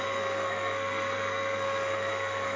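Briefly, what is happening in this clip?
Vacuum cleaner running steadily: an even rush of air with a constant motor whine, barely changing.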